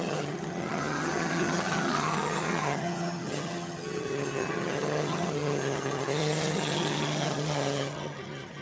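Speedway stock car engines racing on a dirt oval, revving up and down so that their pitch rises and falls repeatedly.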